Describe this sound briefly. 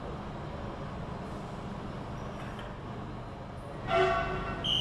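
Railway platform ambience with a steady low rumble.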